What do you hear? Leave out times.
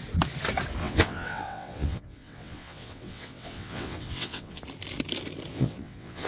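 Rustling and crinkling of clothing and gloves while fishing rods are handled in a boat, with a few light knocks scattered through.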